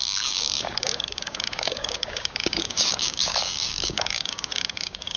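Fly reel clicking rapidly and irregularly as line is cranked in while playing a hooked trout, over a steady hiss of moving river water.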